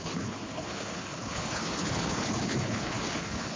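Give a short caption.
Numatic Hetty HET-160 tub vacuum cleaner running, its bare metal wand sucking small stones off a carpet, the stones clattering and rattling as they are drawn up the tube and hose.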